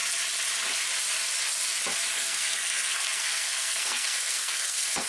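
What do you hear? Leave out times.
Pak choi and onion sizzling steadily as they stir-fry in hot oil in a nonstick pan. A spatula scrapes and knocks against the pan a few times.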